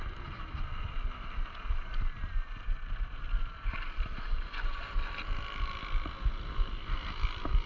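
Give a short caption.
Talaria Sting electric dirt bike riding.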